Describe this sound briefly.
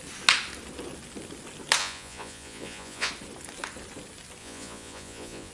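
Steady rain with a low rumble underneath, and a wood fire crackling: about a dozen sharp pops of burning logs, bunched in two spells.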